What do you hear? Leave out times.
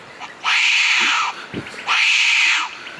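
Recorded wombat shrieks played back over a sound system.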